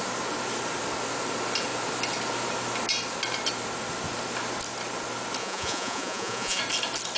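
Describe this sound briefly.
Scattered light metallic clicks and clinks from hand work on a generator engine's end housing and its bolts.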